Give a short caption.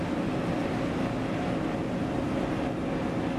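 Steady drone of industrial machinery: a constant hum with a few held tones over an even rush of noise, with no strikes or changes in rhythm.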